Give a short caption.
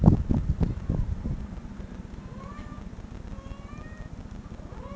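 Recorded cat meows played back from a computer.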